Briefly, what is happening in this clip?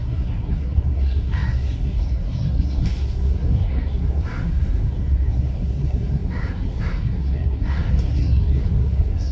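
Crows cawing again and again, short separate calls scattered throughout, over a steady low rumble.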